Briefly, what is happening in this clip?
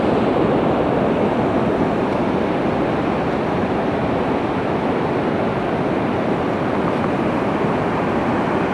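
Puntledge River whitewater rushing over the bedrock ledges of Stotan Falls: a steady, even rush of water.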